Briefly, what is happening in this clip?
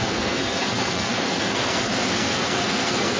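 Hurricane wind and driving rain.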